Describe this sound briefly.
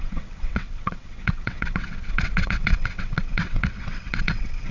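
Mountain bike ridden over a rough grassy trail, heard from a camera mounted on the handlebars. There is a steady low rumble, with frequent sharp knocks and rattles as the bike bounces over bumps.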